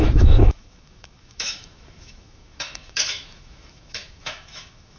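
A loud, low rumble of microphone handling noise for about the first half second. Then a few short, scattered scrapes and clicks of metal tongs against a wire grill grate as bratwursts are turned.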